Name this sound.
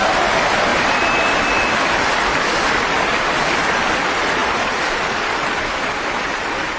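applause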